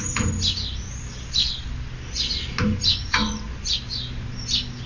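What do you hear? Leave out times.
Small birds chirping faintly, many short high calls in quick succession, over a low steady hum.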